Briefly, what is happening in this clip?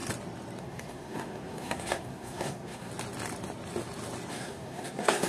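A delivery package being opened by hand.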